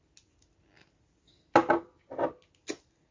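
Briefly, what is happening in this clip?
Handling noises from a gel polish striper bottle: a few faint ticks.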